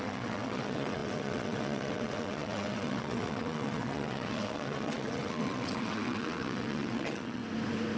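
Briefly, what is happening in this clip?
Hitachi Zaxis 210F amphibious excavator's diesel engine running steadily.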